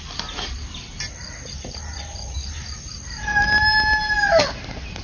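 A rooster crowing, one long held note that drops away at the end, about three and a half seconds in. Before it come a few sharp knocks of a hand tool striking dried coconuts.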